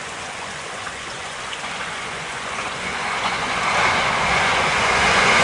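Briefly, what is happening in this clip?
Train noise on the line.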